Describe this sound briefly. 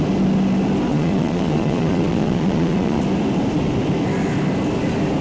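Vande Bharat Express trainsets standing at a platform, giving off a loud, steady low machine hum.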